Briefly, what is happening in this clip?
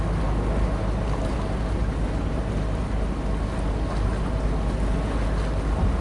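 Gusty nor'easter wind buffeting the camera microphone: a loud, steady low rushing noise with a faint steady hum beneath it.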